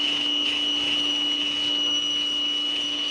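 Simoniz Compact 1650 PSI electric pressure washer's motor and 5-piston pump running steadily under load with a high whine, while the foam blaster hisses soap spray onto a car.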